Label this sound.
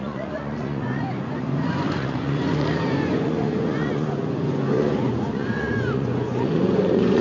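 vehicle engine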